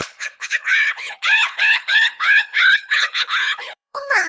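A woman's high-pitched giggling laughter in quick bursts, about four a second. It breaks off about four seconds in, and a short falling vocal sound follows near the end.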